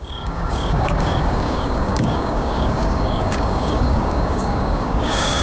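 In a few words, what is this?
cricket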